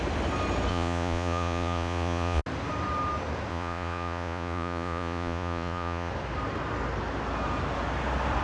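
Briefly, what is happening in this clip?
Steady rumble of idling heavy engines and freeway traffic noise.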